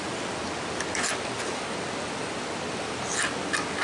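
A few short scratchy clicks from small objects being handled, a cluster about a second in and two more near the end, over a steady faint hiss.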